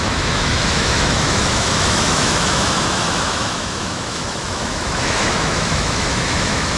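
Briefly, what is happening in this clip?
Stormy sea surf.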